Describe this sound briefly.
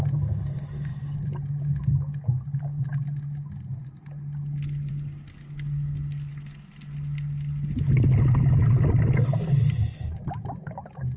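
A scuba diver breathing through a regulator, heard underwater.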